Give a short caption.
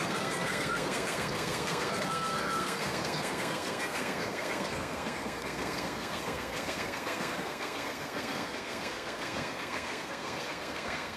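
Narrow-gauge Puffing Billy steam locomotive working a passenger train across a timber trestle.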